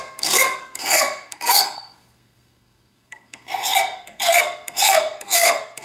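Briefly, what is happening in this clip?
Hand file rasping across a small wooden piece clamped in a bench vise.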